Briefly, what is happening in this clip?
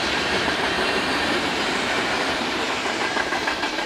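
Freight train cars, mostly loaded centerbeam lumber flatcars, rolling steadily past at close range: the continuous noise of steel wheels running over the rails.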